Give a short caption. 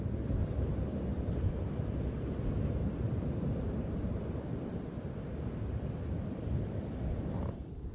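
Wind buffeting the microphone.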